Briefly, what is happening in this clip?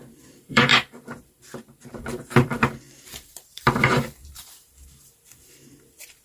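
A deck of oracle/tarot cards being shuffled and handled: a series of short shuffling and riffling bursts with pauses between.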